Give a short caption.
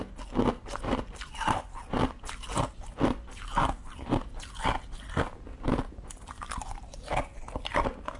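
A person chewing hard, clear ice chunks: a steady run of sharp, crisp crunches as the ice is bitten and ground between the teeth.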